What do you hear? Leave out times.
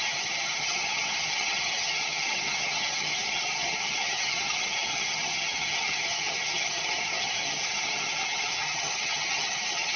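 Steady hiss of steam from a standing Bulleid Battle of Britain class steam locomotive.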